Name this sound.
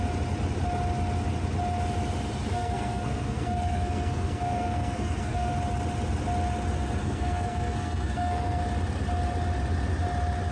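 crossing signal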